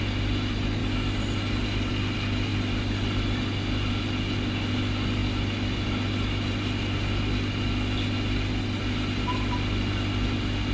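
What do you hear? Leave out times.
Aquarium pump humming steadily, with a few short runs of quick clicks.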